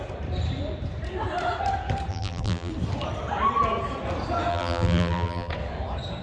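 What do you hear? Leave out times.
Indistinct players' chatter echoing around a large sports hall.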